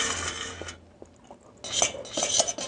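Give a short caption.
Metal fork scraping across a stainless steel plate, gathering the last noodles, in two long scrapes.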